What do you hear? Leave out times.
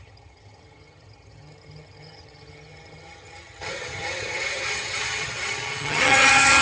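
Polaris XC SP 500 snowmobile's two-stroke twin running through a SnoStuff Rumble Pack exhaust can.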